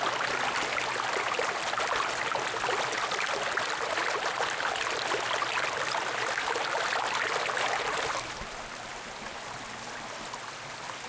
Field recording of a river in Norway. Taken with a zoom h4 recorder.